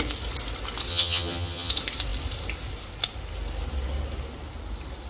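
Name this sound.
deep frying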